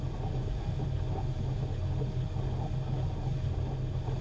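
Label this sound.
outboard motor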